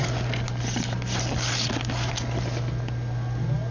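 Soft clicks and rustles of a trading card and a clear rigid plastic card holder being handled by gloved hands, mostly in the first half, over a steady low hum.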